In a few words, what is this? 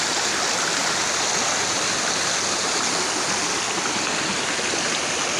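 stream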